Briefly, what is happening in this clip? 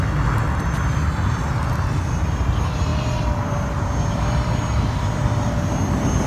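Thin, high whine of a 50 mm electric ducted fan on an RC model jet flying overhead, its pitch wavering as the plane moves about the sky.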